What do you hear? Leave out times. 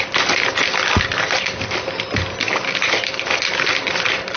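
Ice cubes rattling inside a glass capped with a steel tumbler as the kulukki sarbath is shaken hard.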